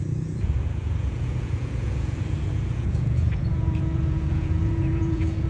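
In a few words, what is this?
engine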